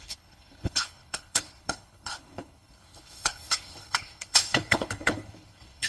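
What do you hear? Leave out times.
Green peppers, onions and garlic sizzling in a frying pan while being stirred, the utensil clicking and scraping against the pan many times.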